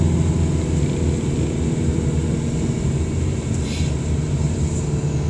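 Car driving along a winding road, heard from inside the cabin: a steady low drone of engine and tyre noise.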